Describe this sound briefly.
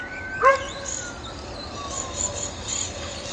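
Brushless electric motor of an Arrma Granite Voltage RC truck whining, its pitch rising and falling again several times as the truck speeds up and slows down.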